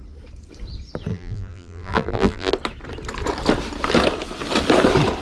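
Hands rummaging in a backpack and handling a plastic tackle box: a busy run of clicks, knocks and rustling that starts about two seconds in.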